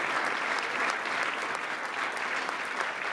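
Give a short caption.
Sustained applause from an auditorium audience and the dignitaries on stage, a dense, steady clatter of many hands clapping.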